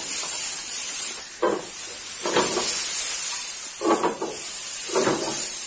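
Short, indistinct bits of a person's voice every second or so over a steady high hiss.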